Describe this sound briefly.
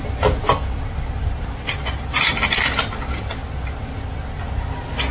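Hand assembly of a wooden table: wooden parts rubbing and tapping together, with small sharp clicks and scrapes as the fixing hardware is fitted by hand inside the hollow wooden pedestal.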